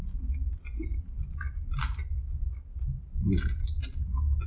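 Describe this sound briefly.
A person chewing a mouthful of sub sandwich with crispy fried onion pieces.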